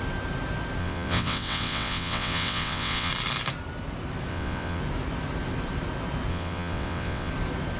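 Wire-feed welder tack-welding a pipe onto a small-engine carburetor intake flange: one crackling arc buzz about two seconds long, starting a little under one and a half seconds in, over steady background noise.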